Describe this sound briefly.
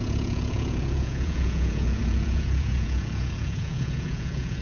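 Automatic car wash working over a car, heard from inside the cabin: a loud, steady low rumble of brushes and water spray on the body and glass.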